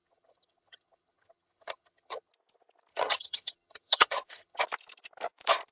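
Small gear and motor parts being handled and fitted: a few light clicks at first, then a busy run of sharp clicks and taps about three seconds in, over a faint steady hum.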